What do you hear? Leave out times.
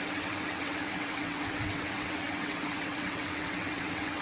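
A steady motor hum with an even hiss running under the whole stretch, with only a few faint clicks.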